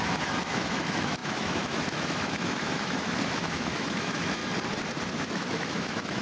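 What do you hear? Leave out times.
Audience applauding steadily: dense, even clapping from a large indoor crowd.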